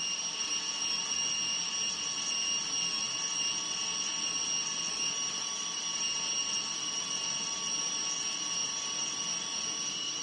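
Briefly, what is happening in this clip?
Oster electric mini food chopper running continuously, pureeing onions and seasonings into a paste. Its motor gives a steady high-pitched whine.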